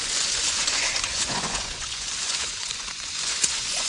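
Camping gas stove hissing as gas flows from the opened valve, with a few small clicks, then lighting with a sudden loud whoomp at the very end. The gas has been left to run a little too long before catching.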